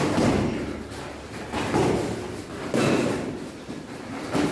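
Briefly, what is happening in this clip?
Sparring blows landing on boxing gloves and body: several loud hits at irregular intervals.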